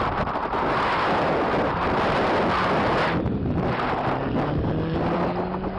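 Heavy wind buffeting a helmet camera's microphone, a loud rushing. From about three and a half seconds in, a low hum comes through and rises slowly in pitch, stopping shortly before the end.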